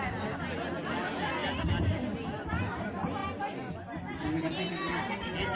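Many voices chattering over one another, with a single short knock about two seconds in.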